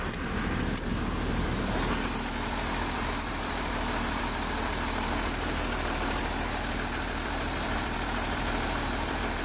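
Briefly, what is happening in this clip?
International Harvester 1086 tractor's turbocharged six-cylinder diesel running steadily, started after a torque amplifier replacement while its hydraulic pressures are checked.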